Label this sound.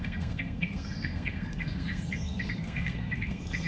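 birds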